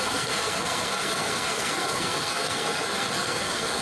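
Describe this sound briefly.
Stream water rushing steadily.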